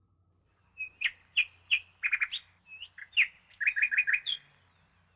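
A bird chirping close by: a run of short, high chirps, some in quick groups of four, starting about half a second in and stopping near the end.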